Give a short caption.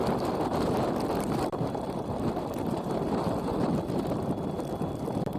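Wind buffeting a trail camera's built-in microphone: a loud, steady rushing noise.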